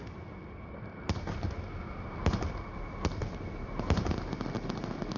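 A string of sharp bangs and crackles over a dense low rumble, the loudest cracks about a second apart, with a faint steady high tone behind.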